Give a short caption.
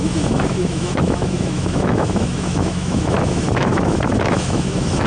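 Wind buffeting the microphone in irregular gusts over the steady low drone of a passenger boat's engine, with the wash of the boat's wake.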